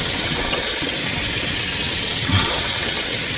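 Tap water running steadily from a kitchen faucet and splashing onto the metal lid of a pressure cooker sitting in a stainless steel sink, cooling the cooker down after cooking.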